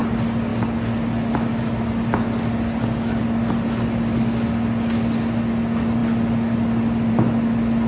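Chef's knife slicing vegetable strips on a plastic cutting board, with scattered light taps and scrapes of the blade on the board. Behind it runs a steady low electrical hum, the loudest sound, like a fan or air conditioner.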